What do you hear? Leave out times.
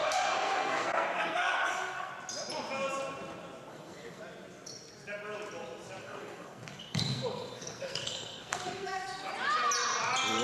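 Gym sound of a basketball game: a ball bouncing on the hardwood court among the calls and chatter of players and spectators, echoing in the large hall.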